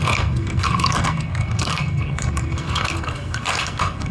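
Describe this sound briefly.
Small plastic toy gumball machine being handled, with irregular clicks and crinkling from the foil-wrapped candies inside and the plastic parts.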